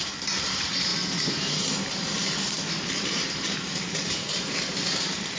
Morille-Salamanca, Art Graveyard, metal piece spinnig
Morille-Salamanca, Metal sculpture spinning, wind, birds, flies
9 July 2011, 15:13